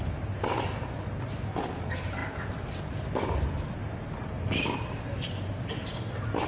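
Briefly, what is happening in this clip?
Tennis rally on a hard court.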